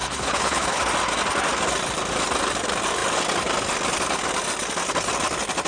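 Electric drift trike rolling over paving blocks: a steady, loud rattling rumble from its small hard wheels running over the joints of the pavers.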